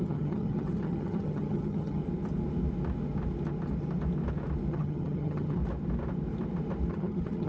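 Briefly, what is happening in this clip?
Boeing 737-800's CFM56-7B turbofan engines heard from inside the cabin while taxiing: a steady, unbroken low drone and hum.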